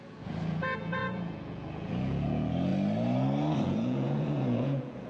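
Two quick car-horn toots, then a BMW M3 pulling away hard, its engine note climbing, dipping sharply once near three and a half seconds in and climbing again before dropping away.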